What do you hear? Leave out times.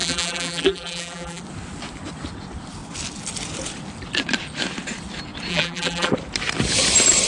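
Footsteps and rustling with scattered sharp clicks and knocks.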